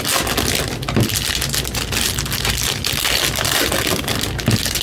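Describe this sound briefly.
Foil trading-card packs being torn open, the wrappers crinkling and crackling as they are ripped and handled. The sound is irregular.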